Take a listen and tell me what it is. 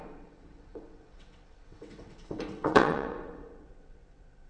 Sound effects > Objects / House appliances
Bomb shelter door locking mechanism 2
In the basement of our apartment building, there is a bomb shelter with heavy metal doors, kind of like submarine doors. This is the sound of its locking mechanism.